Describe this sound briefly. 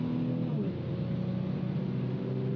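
Kia Stinger GT2's 3.3-litre twin-turbo V6 running under acceleration.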